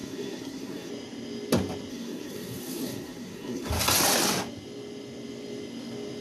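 A drinking glass set down on a metal table with a sharp knock, then about two seconds later a plate of bread set down on the same table with a louder, short clattering scrape.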